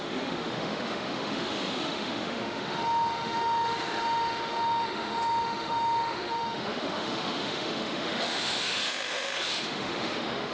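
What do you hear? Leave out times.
Steady tractor assembly-line factory noise, with several short bursts of hiss.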